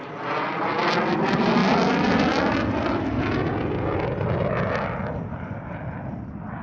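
F-16 fighter jet flying past. Its engine noise swells quickly from about half a second in and is loudest around one and a half to two and a half seconds in, with some crackle, then eases off to a steady, fainter rumble.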